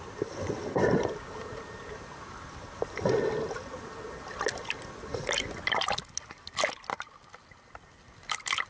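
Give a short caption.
Muffled water gurgling and sloshing, heard through an underwater camera housing, with scattered clicks and knocks.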